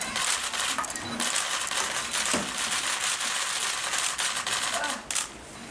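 NAO humanoid robot getting up off its side: a dense run of rapid clicking and clatter from its servo joints and plastic limbs working against the pedestal. The clatter eases off just before the end, as the robot comes upright.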